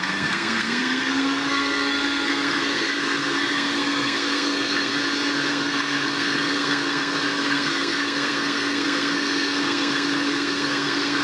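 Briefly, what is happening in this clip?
Electric mixer grinder with a stainless-steel jar blending milk, coffee and ice cubes.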